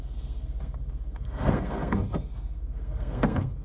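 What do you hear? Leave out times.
Plastic buckets knocking and sliding on a pickup's plastic bed liner.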